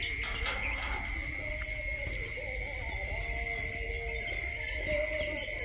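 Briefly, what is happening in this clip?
Morning rural ambience: a steady, high insect trill throughout.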